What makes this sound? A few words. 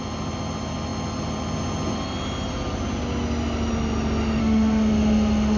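compressed air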